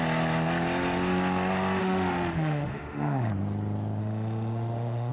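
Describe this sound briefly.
Race car engine on a circuit, its pitch climbing under acceleration and dropping back again and again through gear changes and corners. Tyres squeal at times.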